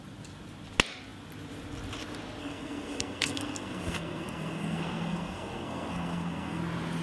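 Copper billet striking a cobble of cherty mudstone, one sharp crack about a second in, followed by a few lighter clicks and taps around three to four seconds in. A low steady hum comes in from about four seconds.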